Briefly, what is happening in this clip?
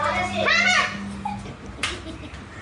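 Several women chattering and squealing excitedly over one another in a small room.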